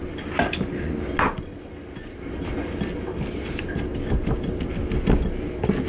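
Two sharp knocks of the glass spice shaker, the second and louder about one and a half seconds in, then fingers stirring lemon pepper into the dry breading in a bowl, with small clicks and scrapes against the bowl.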